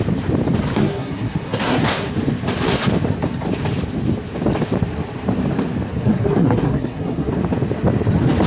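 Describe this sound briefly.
Moving passenger train: a steady low running rumble with irregular sharp clacks of the wheels over rail joints.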